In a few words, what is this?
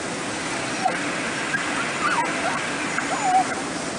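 dog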